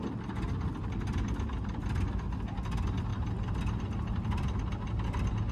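Diesel engine of heavy construction machinery running steadily with a fast, even clatter.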